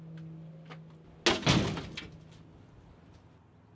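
A low steady hum, then a sudden loud crash about one and a half seconds in, with a second hit just after, dying away over about a second.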